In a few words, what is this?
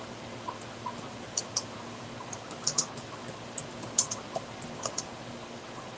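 computer mouse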